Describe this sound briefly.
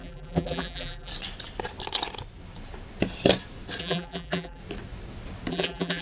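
Small plastic toy cup and spoon being handled, with scattered light clicks, taps and soft rustling as glitter is scooped and shaken out.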